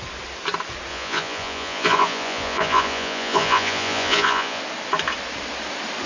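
Bull northern elephant seal giving its threat call: a rhythmic series of about ten sharp, clapping pulses, roughly one every two-thirds of a second.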